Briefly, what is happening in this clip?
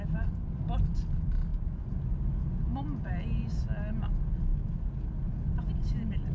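Steady engine and road rumble inside the cabin of a moving car, with voices talking over it at intervals.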